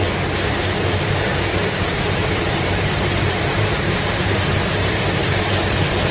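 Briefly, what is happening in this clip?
Almond-flour-battered chicken breast deep-frying in a skillet of hot oil: a steady sizzle with many small pops.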